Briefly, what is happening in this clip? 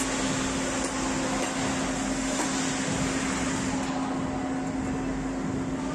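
Running noise of a DECKEL MAHO DMG 50Evo machining center.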